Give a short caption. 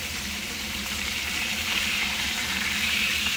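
Burbot (eelpout) pieces sizzling as they fry in butter in a nonstick pan, a steady hiss throughout.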